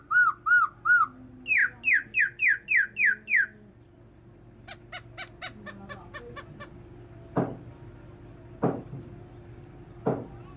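Caged black-throated laughingthrush singing: a run of loud arched whistled notes at about five a second, then seven quicker downslurred whistles, then a fast series of short notes that fades away, and three single sharp calls spaced more than a second apart.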